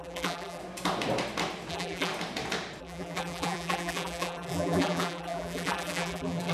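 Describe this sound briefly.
Two metal spatulas chopping and scraping on a frozen steel pan, mashing rolled-ice-cream base and toppings together.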